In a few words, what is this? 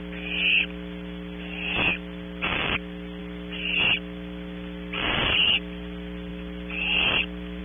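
barn owl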